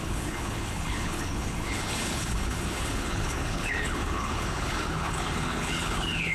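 Forest ambience: a bird gives falling whistled calls about every two to three seconds, some ending on a short held note, over a steady low rumble.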